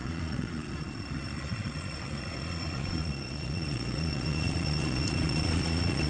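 Road traffic of motorbikes, a tuk-tuk and a bus: a steady low rumble that grows louder toward the end, with a steady high-pitched tone over it.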